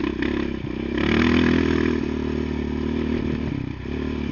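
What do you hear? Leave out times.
Yamaha Raptor sport quad's engine running under the rider, revving up and easing off several times as it is ridden over sand, heard close from a chest-mounted camera.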